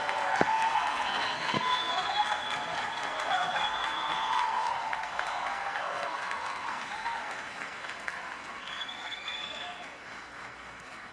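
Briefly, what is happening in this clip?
Audience applauding steadily.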